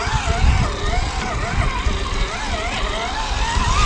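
Electric motor and geartrain of an Axial SCX10 III 1:10 scale RC crawler whining, the pitch rising and falling several times a second as throttle and load change while it crawls over rough, muddy ground, with a low rumble underneath.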